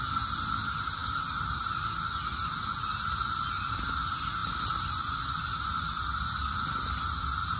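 Chorus of Brood X periodic cicadas: a steady, unbroken drone on one pitch with a high hiss above it.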